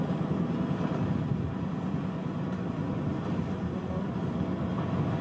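Steady engine and road noise of a moving vehicle, a continuous low rumble with no breaks.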